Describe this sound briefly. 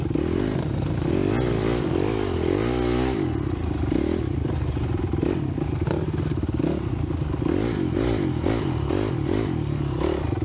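Honda CRF250X four-stroke single-cylinder dirt bike engine under way, its revs rising and falling over and over as the throttle is worked, with the bike rattling over rough ground.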